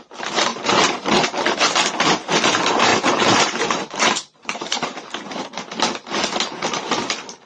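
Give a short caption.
Cardboard toy box and plastic packaging being handled and opened: rustling, crinkling and scraping with many small clicks and taps as the plastic tray is slid out of the box, pausing briefly a few times.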